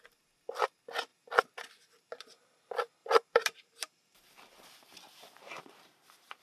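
A utensil scraping scrambled eggs out of a frying pan onto a metal plate: a quick run of about eight short, sharp scrapes, followed by softer, quieter scraping and rustling.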